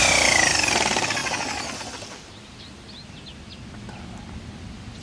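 Corded Ryu electric drill with a 22 mm spade bit running at full speed, then released: its motor whine falls in pitch and dies away over about two seconds as the bit spins down.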